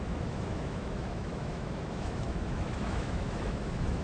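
Steady rumble of wind buffeting the microphone, mixed with the wash of water, as a large container ship passes close by.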